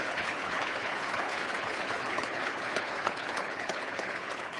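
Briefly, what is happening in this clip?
Audience applause in a large gym, many people clapping at once.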